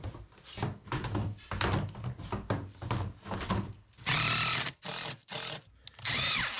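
Hollow knocks of plastic storage bins being set down on a plywood deck, then a power drill driving screws through the bins' rims into wooden boards: a long whir, two short bursts, and another long whir whose pitch dips under load.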